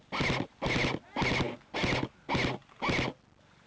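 Airsoft rifle fired in seven short bursts, about two bursts a second, each a brief rattle.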